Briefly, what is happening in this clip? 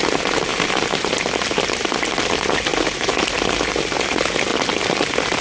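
Steady rain falling on a surface: an even hiss with a dense scatter of individual drop hits.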